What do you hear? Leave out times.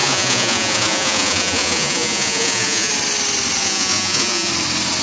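Turbocharged Dodge SRT-4 2.4-litre four-cylinder on a chassis dyno winding down after a full-boost pull: the engine note falls in pitch.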